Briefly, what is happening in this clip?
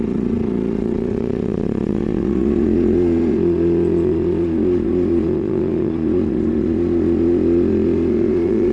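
Yamaha MT15's single-cylinder engine through an SC Project full-system exhaust, ridden in city traffic. The exhaust note rises and falls several times as the rider opens and closes the throttle, with a fast pulsing putter at low revs.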